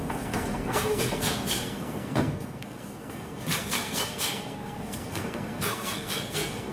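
A boxer's footwork and shadow punches during a ladder drill: quick runs of three to five short, sharp sounds from his steps and punches, coming in bursts about every two seconds, with a dull thud about two and a half seconds in.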